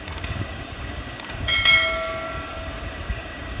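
Low rumbling noise with a few sharp clicks. Near the middle, a steady horn-like chord of several held tones sounds for about a second and a half and then stops.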